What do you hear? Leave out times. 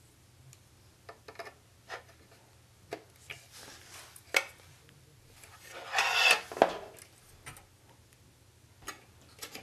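Hands fitting a cable plug onto a hard drive and working the drive into a plastic recorder case: scattered light clicks and knocks of plastic and metal.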